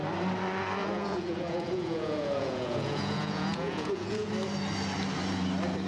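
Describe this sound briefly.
Touring autocross race cars' engines running hard on a dirt track, several engine notes rising and falling as the cars rev, shift and pass.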